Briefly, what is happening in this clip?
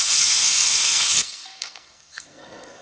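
Compressed-air blow gun blasting air into a brake caliper to clean it out: a loud, steady hiss in two long blasts.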